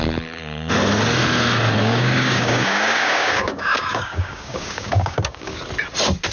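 An SUV's engine revving hard while its wheels spin in snow, stuck and getting nowhere. It holds a steady high note for about two seconds and then drops away. A run of knocks and rustles follows.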